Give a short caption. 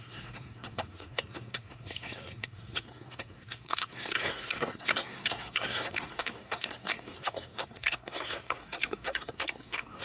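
Close-up eating sounds.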